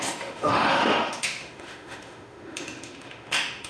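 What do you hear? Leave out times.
Metal hand tools clinking and knocking as a wrench works the clamp joining the catalytic converter to the resonator on a KTM 390 Adventure's exhaust.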